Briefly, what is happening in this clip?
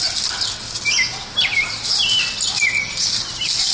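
Dry leaves rustling and crackling in irregular bursts as a small dog noses and paws through a leaf pile, with many short high-pitched squeaks scattered throughout.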